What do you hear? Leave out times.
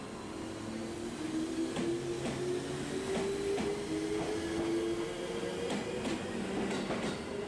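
Eight-car JR Central 211 series-led electric train pulling out of a station platform. Its motors whine, rising in pitch as it picks up speed and again later as further cars pass, and the wheels click over rail joints.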